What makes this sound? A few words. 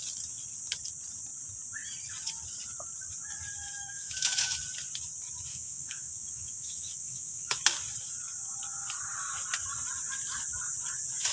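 bird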